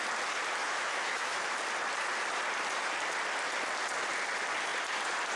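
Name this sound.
audience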